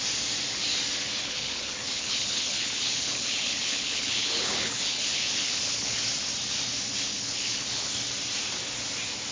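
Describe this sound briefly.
Steady hiss with a faint low hum underneath, and a few faint clicks.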